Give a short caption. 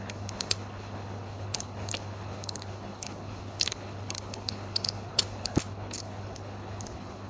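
Shimano Curado K baitcasting reel's Skygitz drag clicker ticking.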